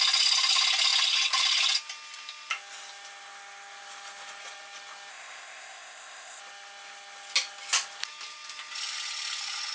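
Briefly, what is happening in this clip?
Hand rasp scraping back and forth across a wooden block, shaping it, in several stretches that start and stop abruptly at edits.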